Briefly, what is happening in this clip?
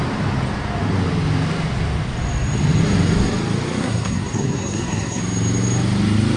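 City bus engine running close by as it pulls up alongside and stops, over general street traffic noise.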